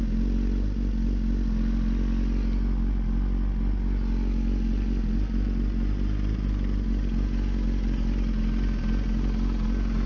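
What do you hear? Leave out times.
Honda CBR sportbike's inline-four engine heard from the rider's seat: wind rush and a falling engine note as the bike slows.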